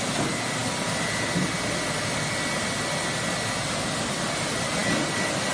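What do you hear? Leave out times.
Cascade plastic pelletizing line running.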